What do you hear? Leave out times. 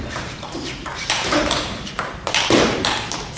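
Table tennis ball in a long, fast rally.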